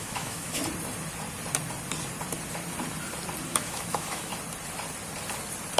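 Chicken and vegetable stew simmering in a steel pot, a steady bubbling hiss dotted with scattered sharp ticks and pops. A ladle stirs through it in the second half.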